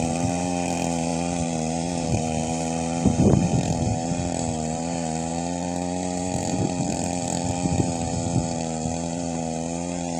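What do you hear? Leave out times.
Small petrol engine of a walk-behind paddy power weeder running steadily under load as it works between rice rows, its pitch wavering slightly and growing a little fainter as it moves away.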